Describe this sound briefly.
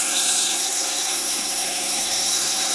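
Nema 17 stepper motors driving a DIY CNC's X-axis gantry along M6 lead screws, a steady high whine.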